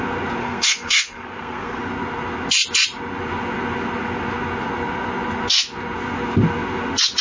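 Short blasts of compressed air from an air-hose blow gun, shot through the passages of a dirty snowmobile carburetor to clear them: seven quick hisses, mostly in pairs, with a light tap shortly before the last pair.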